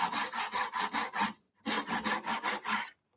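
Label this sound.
hand saw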